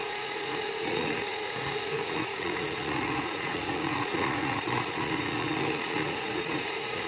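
Electric hand mixer running steadily on high speed, its beaters whipping cream in a bowl until it thickens.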